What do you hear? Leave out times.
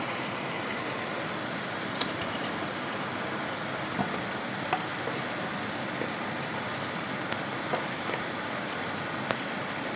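Tomato and yogurt sauce sizzling steadily in a frying pan.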